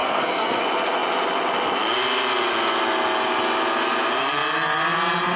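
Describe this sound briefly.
Four O.S. 65AX two-stroke glow engines on a large radio-control C-5 model running together. Their pitch dips and lifts as the plane taxis.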